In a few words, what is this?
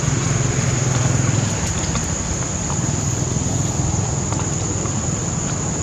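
engine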